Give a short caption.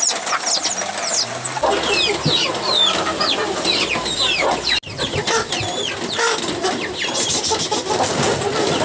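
Poultry calling: chickens clucking among many short, high, falling peeps of young birds.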